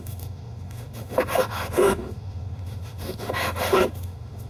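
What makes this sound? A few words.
knife cutting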